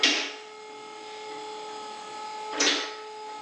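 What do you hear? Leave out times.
MaxJax two-post car lift lowering a car.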